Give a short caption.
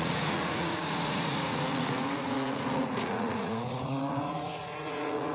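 A drift car's engine revving hard.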